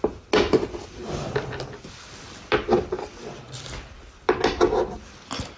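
Hard plastic parts of a pegboard cat food maze being handled and pushed into the board's holes: four short bursts of clicks and knocks.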